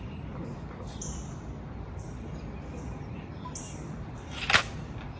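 A single sharp shot from a pellet gun rifle about three-quarters of the way through, over repeated high chirps in the background.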